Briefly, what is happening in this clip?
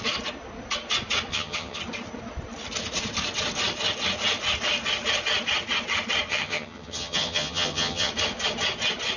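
Wood lathe spinning a length of green bamboo while a hand-held turning tool cuts into it: a fast, dense chatter of the tool on the spinning bamboo over the steady hum of the lathe motor.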